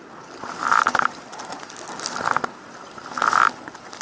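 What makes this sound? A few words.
kayak paddle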